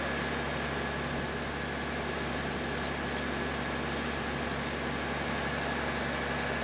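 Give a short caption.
Tractor engine running steadily at constant speed beside a slurry tanker being filled by suction hose from an effluent bladder, with a thin steady whine over the engine hum.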